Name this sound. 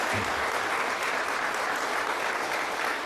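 applause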